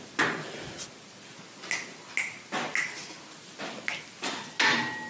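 A string of about eight sharp clicks and taps of hard objects, irregularly spaced. Several leave a short ringing tone, and the loudest, about four and a half seconds in, rings on for about a second.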